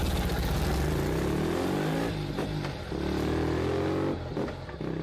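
2020 Ural GearUp sidecar motorcycle's boxer-twin engine running through a GPR high-mount two-into-one stainless steel exhaust, pulling away and accelerating. The revs rise, with brief dips in the sound about two and a half and four and a half seconds in as it shifts gear.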